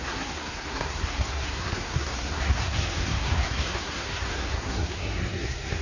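Small waterfall splashing down from an opening in an old wall and a little stream running over stones, a steady rushing hiss that thins near the end, with wind buffeting the microphone.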